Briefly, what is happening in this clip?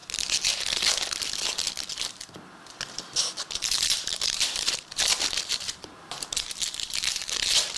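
Foil trading card pack wrappers being torn open and crinkled by hand, in irregular rustling bursts.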